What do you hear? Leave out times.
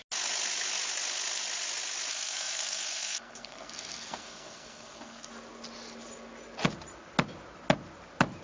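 Young chicks cheeping.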